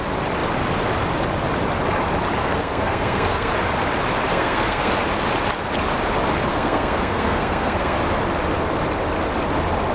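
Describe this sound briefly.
Steady rush of wind and sea waves at the shoreline, with wind rumbling on the microphone.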